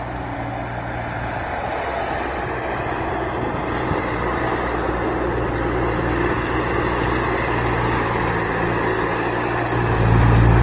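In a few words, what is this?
skid steer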